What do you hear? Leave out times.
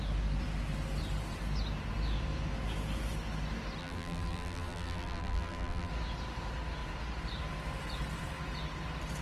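LDH diesel-hydraulic shunting locomotive's engine running steadily with a low hum, with birds chirping over it.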